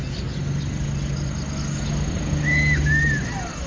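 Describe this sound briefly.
Steady outdoor drone of insects calling in summer heat.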